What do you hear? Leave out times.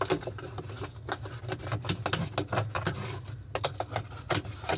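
Stiff brush scrubbing the wet, grimy inside of an LG washing-machine tub around its centre hub.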